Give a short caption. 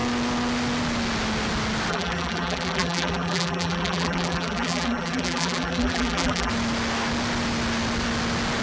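Motor and propeller of a Sebart Pilatus PC-21 RC model in flight, heard from on board: a steady propeller tone that shifts in pitch with throttle a few times, over a loud, even rush of air.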